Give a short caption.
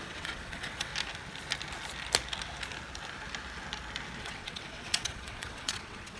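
HO scale model train running along the track.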